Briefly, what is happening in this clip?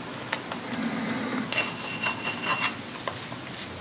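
African grey parrot eating from a ceramic food dish: faint, irregular sharp clicks and crunches as its beak picks up and cracks seeds and bits of dried fruit, with soft rustling of the shredded paper underfoot.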